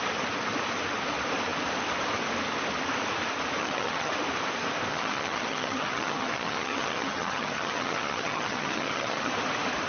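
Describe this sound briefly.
A rocky creek rushing over boulders and small cascades: a steady, full hiss of moving water.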